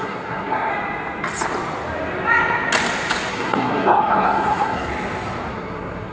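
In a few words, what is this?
sword fencing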